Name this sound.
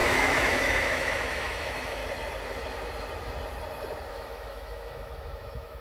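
train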